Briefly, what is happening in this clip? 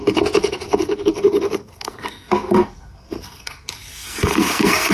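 Highlighter scratching back and forth on paper, colouring in a number in a savings challenge book. A few knocks follow.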